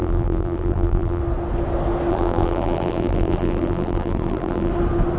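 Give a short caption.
Road traffic heard from a moving bicycle: a steady low rumble of riding noise.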